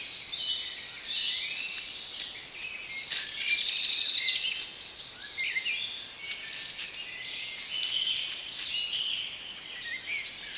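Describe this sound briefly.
Woodland songbird chorus: many birds singing at once, a dense run of overlapping chirps, whistles and trills.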